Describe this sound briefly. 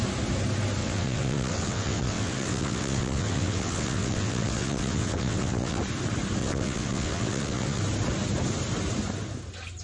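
A boat's engines running at speed, a steady low drone with wind buffeting the microphone.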